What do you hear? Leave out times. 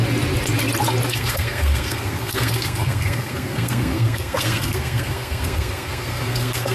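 Water splashing and dripping in irregular small bursts as raw squid are handled and rinsed in a basin of water, over a steady low hum.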